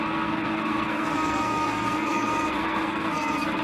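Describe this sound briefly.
Metal lathe started briefly, stopped.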